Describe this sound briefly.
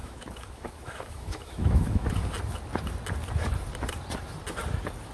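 Rhythmic footfalls of a person jogging on a paved path, with heavy breathing close to the microphone.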